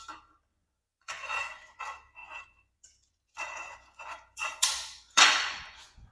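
Golf hitting net frame poles clinking and knocking as they are fitted together: two clusters of short, ringing clicks, then a louder, sharper knock near the end.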